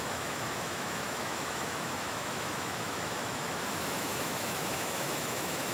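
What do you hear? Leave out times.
Steady rushing of water: an even, unbroken hiss that holds at one level with no breaks or distinct events.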